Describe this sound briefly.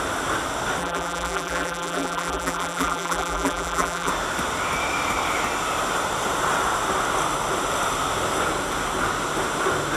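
Steady rushing of water mixed with the running rumble of a river-rapids ride's raft conveyor lift.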